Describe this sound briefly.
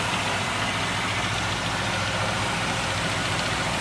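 Homemade magnet-driven crankshaft machine running, powered by a small 12 V DC electric motor: a steady mechanical whir and hum from the motor and spinning flywheels and crankshafts.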